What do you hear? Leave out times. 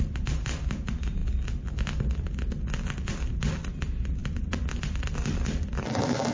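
Alcohol-soaked grapes burning, with rapid, irregular crackling and popping over a low rumble.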